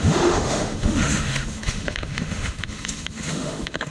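Handling noise on a boat deck: a loud low rumble with thumps as a plastic bucket is moved, then a scatter of light clicks and taps.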